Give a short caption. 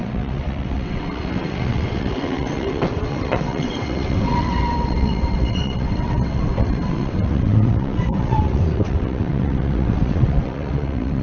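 Iyotetsu streetcar rolling in and passing close by, its wheels rumbling on the street-running rails.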